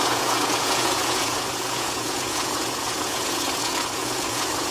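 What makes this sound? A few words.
background noise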